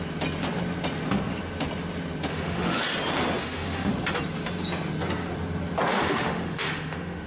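Freight train wagons in a rail yard: scattered metallic clanks and knocks over a steady low rumble.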